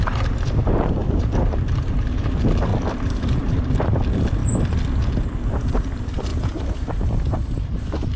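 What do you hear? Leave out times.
Mountain bike rolling fast over a gravel trail: tyres rumbling on loose stones, with frequent small rattles and knocks from the bike and a steady hum, under wind buffeting the microphone.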